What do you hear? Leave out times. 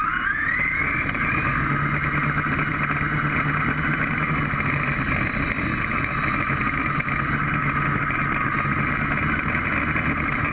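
Small robot's electric drive motors and gears whining, the pitch sliding up and down as it speeds up, slows and turns, over a steady low rumble.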